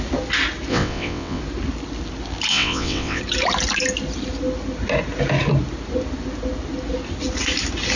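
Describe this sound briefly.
Water running steadily into a pot of meat, topping up the water to cover the meat for a broth.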